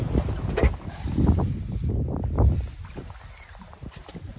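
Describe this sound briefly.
Wind rumbling and buffeting on a phone microphone, with bumps and rustles of handling, on an open boat.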